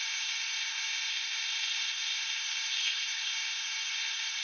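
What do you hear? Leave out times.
Steady hiss from a large pot of curry boiling on a gas stove.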